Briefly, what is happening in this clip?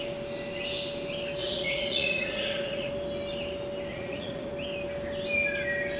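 Many small birds chirping and whistling at once, short overlapping calls coming and going throughout, over a steady hum.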